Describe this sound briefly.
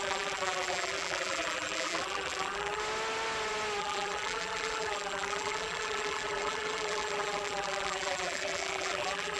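FPV quadcopter's brushless motors and propellers whining, heard from on board, the pitch rising and falling constantly with throttle.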